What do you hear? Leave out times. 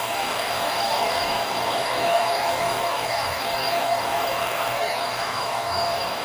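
HART Pet Glide vacuum cleaner running steadily with a motor whine.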